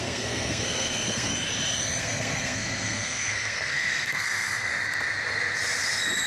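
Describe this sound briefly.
Class 56 diesel locomotive's engine working under load as the train approaches, growing louder.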